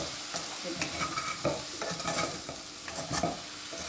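Wooden spatula stirring and tossing fried dhokla pieces in a hot pan of oil, scraping the pan bottom in repeated strokes, two or three a second, over a steady sizzle.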